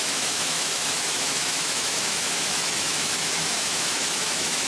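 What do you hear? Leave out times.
Waterfall rushing steadily: a dense, even wash of falling water that does not change in level.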